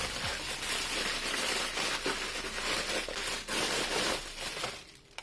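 Bubble wrap crinkling as a wrapped unit is handled and lifted out of a cardboard box, with a few sharp crackles. It dies away about four and a half seconds in.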